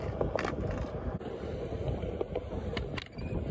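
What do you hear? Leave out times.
Skateboard wheels rolling over rough concrete, with sharp clacks as the board pops, flips, lands and hits the ground, and the scrape of the board sliding on a concrete ledge, in repeated attempts at a noseslide nollie heelflip. The rolling breaks off abruptly a few times.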